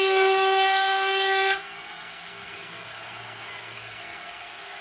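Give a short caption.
A Onefinity Elite CNC router's 1.5 kW air-cooled spindle spins a ¼-inch upcut spiral bit at 24,000 rpm and cuts straight ¼-inch-deep grooves in wood.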